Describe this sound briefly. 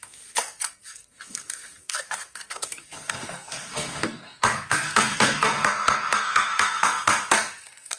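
Hammer striking a chisel to chip ceramic wall tiles and mortar off a splashback: scattered metallic clinks and knocks.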